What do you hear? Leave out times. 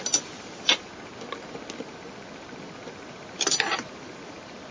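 Small metal craft embellishments, flat washers and a metal filigree piece, clicking and clinking as they are handled and set down on a board.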